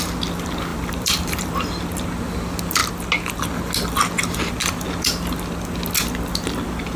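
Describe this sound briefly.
Close-up chewing and mouth smacking of someone eating rice and curry by hand, with many small wet clicks of lips and tongue.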